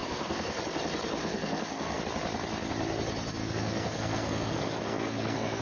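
Turbine helicopter with a two-bladed main rotor lifting off and hovering close by: a steady, loud turbine whine with a thin high whistle over the fast, even chop of the rotor.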